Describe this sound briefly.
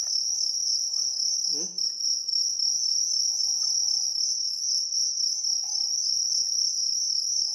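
Crickets singing.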